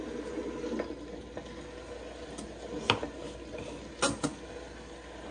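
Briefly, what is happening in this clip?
Nostalgia electric stir popcorn popper heating oil and kernels before any popping: a low, steady sizzle with its stirring arm turning.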